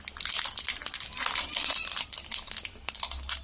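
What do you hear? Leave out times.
Plastic wrapper of a Chupa Chups Sour Belt soft candy being crinkled and torn open by hand. The crackling comes in several spells with short pauses between them.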